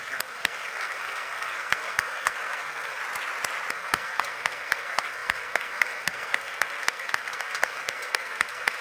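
A large audience applauding, breaking out at once and holding steady, with individual sharp claps standing out above the dense wash of clapping.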